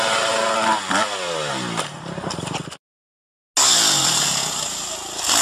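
Dirt bike engine revving, its pitch dropping over a couple of seconds; after a brief dead-silent cut, another engine revs and falls in pitch, with a burst of noise near the end.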